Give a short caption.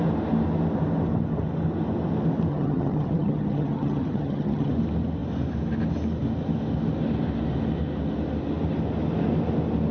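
A vehicle on the move: a steady engine drone with a constant hum, under an even wash of road noise.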